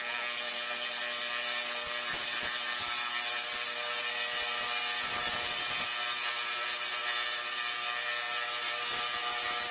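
High-voltage sparks arcing from a performer's hands into the air, a steady rapid crackling buzz that holds without a break.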